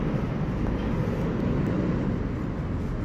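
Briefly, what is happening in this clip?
Steady low rumble inside the Roosevelt Island Tramway cabin as it runs along its cables.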